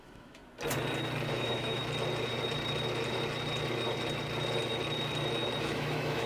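South Bend Model A 9-inch lathe starting up suddenly about a second in, then running steadily with a low hum and a thin high whine, as it takes a thread-chasing pass on an external thread with the half nuts engaged.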